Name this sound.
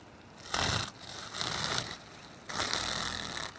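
plastic bag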